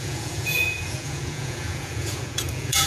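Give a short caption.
Metal spoon clinking against a glass bowl and the custard container while thick custard is scooped and spread over cake slices.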